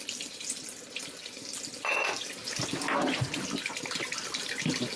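Seawater trickling and splashing from the raw-water impeller pump of a Yanmar 3YM30 diesel as it is worked on by hand, with louder surges about two and three seconds in.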